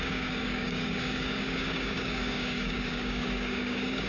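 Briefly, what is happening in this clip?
Ski-Doo snowmobile's 1200 4-TEC three-cylinder four-stroke engine running at a steady cruise.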